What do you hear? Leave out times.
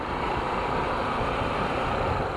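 Motorcycle heard from on the bike.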